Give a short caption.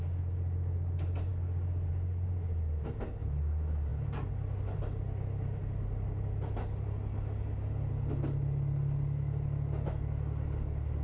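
Diesel railcar under way: a steady low engine drone.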